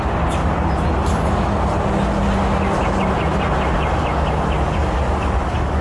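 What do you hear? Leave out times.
Steady low outdoor rumble with scattered short sharp clicks.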